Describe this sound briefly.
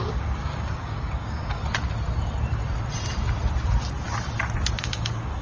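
Steady high-pitched chirring of insects over a low outdoor rumble.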